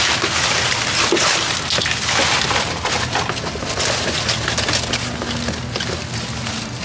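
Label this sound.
rustling leaves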